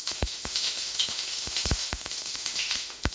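Whole cumin seeds sizzling in hot mustard oil in a kadai, a steady hiss with frequent sharp pops and crackles as the seeds fry for the tempering.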